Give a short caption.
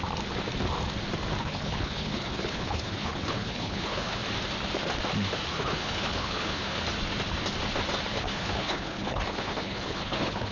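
Steady rain pattering, with many sharp individual drop hits, and a faint steady low hum beneath.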